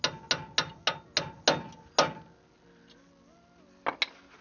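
Hammer blows on a pin punch, driving a rusted-in split pin out of the stud of a steering knuckle's upper ball joint: seven quick metallic strikes with a short ring, then two more quick taps near the end.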